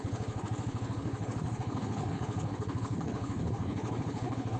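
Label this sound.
vehicle engine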